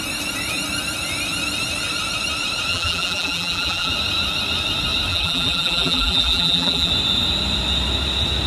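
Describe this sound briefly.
Siemens Desiro Class 350 electric multiple unit pulling away, its traction motors giving a high, multi-toned whine, some tones climbing in pitch as it gathers speed. It grows steadily louder.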